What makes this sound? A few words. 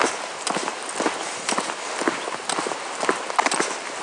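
footsteps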